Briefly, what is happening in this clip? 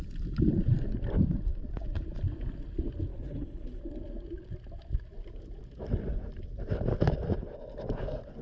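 Underwater sound through an action camera's microphone while freediving: a steady low rumble of moving water.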